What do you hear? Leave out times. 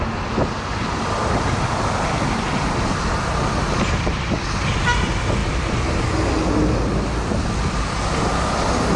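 Heavy highway traffic with trucks passing: a continuous rumble of engines and tyres, with deeper engine drones rising and fading.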